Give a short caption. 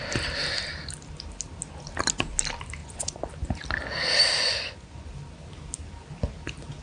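Close-miked wet chewing and mouth clicks of someone eating spicy flat rice noodles in broth (seblak kwetiau).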